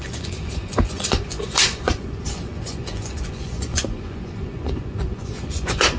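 Plastic clicks and handling of a padded weighted hula hoop's push-fit sections being pressed together: a few light clicks, then a sharp snap about one and a half seconds in and another about five and a half seconds in. The click is the sign of a joint locking into place.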